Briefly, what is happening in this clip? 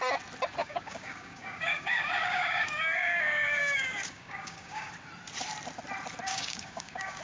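Roosters crowing and clucking.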